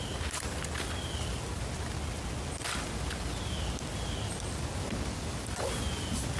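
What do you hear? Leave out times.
Leaves and twigs crackling and snapping in a few sharp clicks as a leafy stem is handled and stripped over dry leaf litter. A bird gives short falling chirps in groups of two or three throughout.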